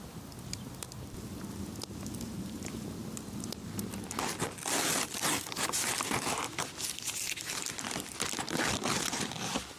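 Wood campfire crackling with sparse pops. From about four and a half seconds in, a plastic food tray crinkles loudly as its film lid is peeled back, dying down near the end.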